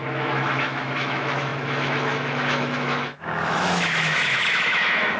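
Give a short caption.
Engines of WWII piston-engined fighter planes running hard, their note falling in pitch several times as aircraft dive or pass, cut together with long bursts of rapid machine-gun fire.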